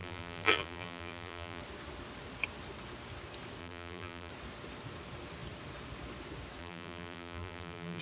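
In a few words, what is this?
insect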